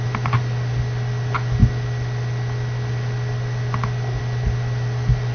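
A few scattered, faint computer mouse clicks over a steady low electrical hum.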